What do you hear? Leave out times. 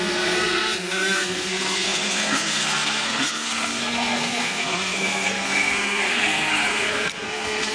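Several grass-track racing motorcycles running hard around the course.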